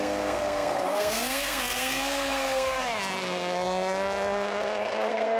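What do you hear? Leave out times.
Two race cars, a BMW E30 with a swapped-in M54B30 straight-six and an Audi TT, launching off a drag-strip start line.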